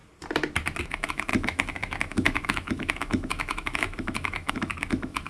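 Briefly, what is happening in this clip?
Fast, continuous typing on a Royal Kludge RK100 100-key keyboard with Wuque Studio Morandi linear switches and Aifei Shoko ABS double-shot Cherry-profile keycaps, with a few brief pauses.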